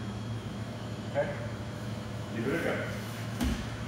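Grappling on a martial-arts mat: two brief, faint voice sounds, then a dull thud of a body on the mat near the end, over a steady low room hum.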